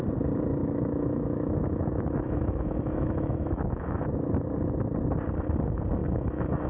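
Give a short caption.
SWM RS500R enduro motorcycle's single-cylinder four-stroke engine running continuously under a riding load, its note rising and falling as the throttle is worked.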